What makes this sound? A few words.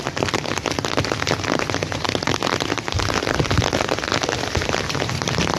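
rain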